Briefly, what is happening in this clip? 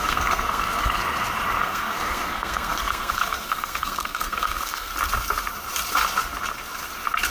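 Mountain bike riding over a dirt forest trail: chain and frame rattle with scattered sharp knocks over bumps.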